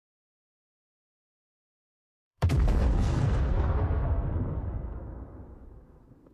Sound effects > Natural elements and explosions
Custom explosion sound part 3 fate staynight 10172025
destruction, dynamite, large, cannon, slam, bassy, slappy, noise, artillery, slap, boom, tnt, kaboom, grenade, loud